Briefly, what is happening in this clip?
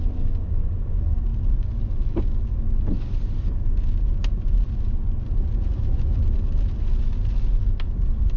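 Car road noise heard from inside the cabin while driving on a wet road: a steady low rumble of tyres and engine, with scattered light ticks.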